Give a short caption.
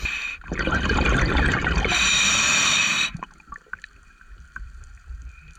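A diver breathing through a scuba regulator underwater.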